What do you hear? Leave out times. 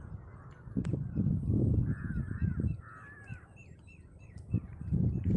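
Crows cawing repeatedly.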